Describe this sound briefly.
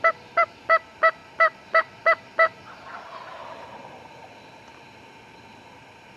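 Turkey yelping.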